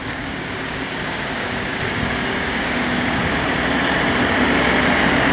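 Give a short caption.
Road traffic on a village street: a passing vehicle's noise swells to a peak and fades.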